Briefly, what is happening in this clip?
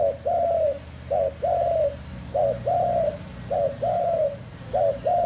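Spotted dove cooing over and over.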